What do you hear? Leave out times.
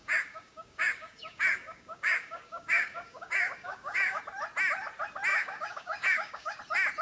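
Animal calls repeating steadily.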